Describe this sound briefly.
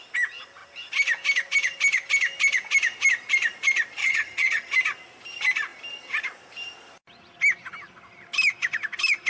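Grey francolin (teetar) calling.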